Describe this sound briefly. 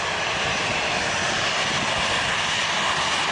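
Boeing 737-900 CFM56-7B jet engines at take-off thrust as the airliner rolls past.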